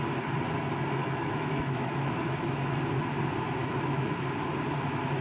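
Steady rumbling hum with an even hiss over it, from a gas stove as a kadai of watery cauliflower-and-potato curry heats toward the boil.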